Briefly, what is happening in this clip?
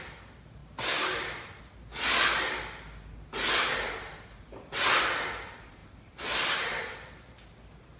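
A man breathing hard during a set of barbell front squats.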